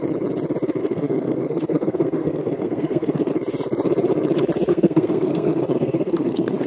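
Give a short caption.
Bear cubs suckling and humming.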